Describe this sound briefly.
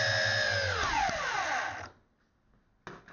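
JJRC Tarantula quadcopter's motors and propellers whining, heard from a camera mounted on the drone.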